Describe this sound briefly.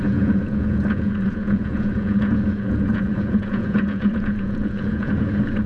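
Windrider Rave hydrofoil trimaran sailing fast: a steady rush of water and wind over the boat, with a steady low hum underneath, heard close up from a camera on the boat's crossbeam.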